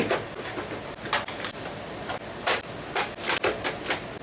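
Foam Nerf Rival balls being pushed by hand into the plastic built-in hopper of a Nerf Rival Hades blaster: light, irregular plastic clicks and knocks, about two a second.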